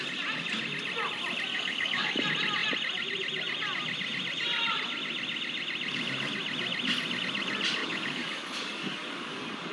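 An alarm ringing with a fast, even pulse over street noise and voices; it fades out near the end.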